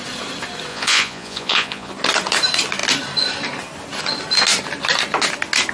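Crisp crinkling and crackling of newspaper wrapping as a paper-wrapped rice parcel is handled and opened. There is a sharp crackle about half a second in, then clusters of crackles.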